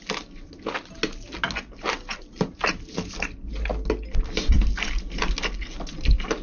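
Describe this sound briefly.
Close-miked crunching and chewing of a crispy fried chicken wing.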